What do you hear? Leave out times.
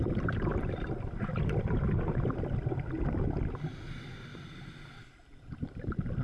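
Scuba diver breathing underwater through a regulator.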